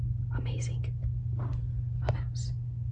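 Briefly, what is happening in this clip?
A person whispering in short bursts over a steady low electrical hum.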